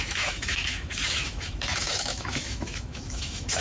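Construction paper being folded in half and creased by hand: irregular crinkling and rustling, with one louder rustle near the end.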